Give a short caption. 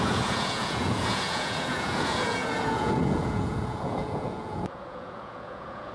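Electric-locomotive-hauled passenger train running past on the rails, wheels clattering over the track with thin high wheel squeals.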